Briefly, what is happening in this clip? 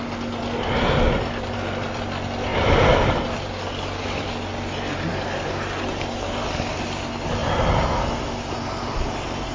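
A motorcycle engine running steadily.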